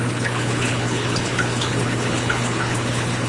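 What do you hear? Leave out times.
Water trickling and dripping steadily in a fish tank, with many small drips and a low steady hum underneath.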